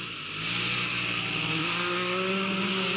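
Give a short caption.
Side-by-side racing buggies passing at speed on a dirt track, their engines revving hard, the pitch rising and falling with each pass over a hiss of tyres on dirt.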